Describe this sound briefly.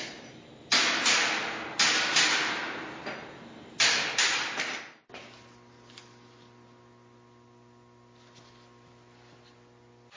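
Hammer blows on torch-heated steel plates of a welded steel sculpture, bending them into place: a series of sharp strikes that ring and die away.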